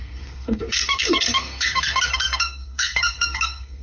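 Squeaker in a plush dog toy squeezed rapidly over and over, a high-pitched squeak with each squeeze, in three quick bursts.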